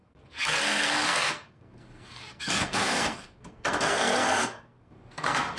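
Cordless drill/driver driving 2 1/2 inch screws through wood framing studs, in four separate runs of about a second each with short pauses between them.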